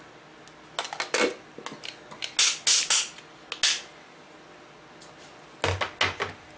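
Sharp clicks and clatters of plastic takeaway containers and chopsticks being handled at a table, in several clusters, with a few low thuds about five and a half seconds in.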